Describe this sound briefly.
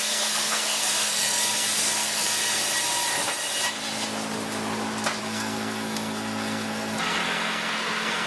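Sawmill saw and machinery running and cutting timber: a steady mechanical hum and dense sawing noise.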